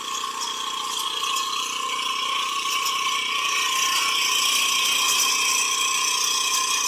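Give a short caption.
The 7 hp rotary tiller's (power weeder's) engine running steadily.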